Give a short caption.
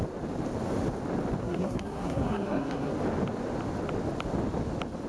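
Wind buffeting the microphone aboard a boat on the river, a steady loud rush with a low rumble underneath and many small clicks.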